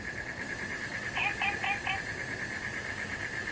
Taomi Ln., Puli Township, 埔里鎮桃米里 - Beside farmland
Beside farmland, Frogs chirping, Insects sounds, The sound of water streams
Zoom H2n MS+XY